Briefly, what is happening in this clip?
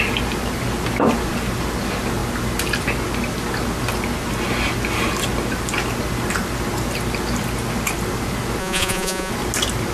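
Wet mouth clicks and smacks of a man chewing and licking sauce off his fingers, scattered and irregular.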